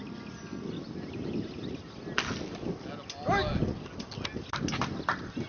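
People's voices calling out across an outdoor ballfield, unclear and not close, with one louder shout about three seconds in and several sharp clicks in the second half.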